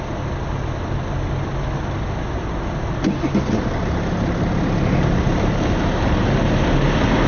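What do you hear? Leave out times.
Road traffic driving across a level crossing close by: a box truck and several cars passing.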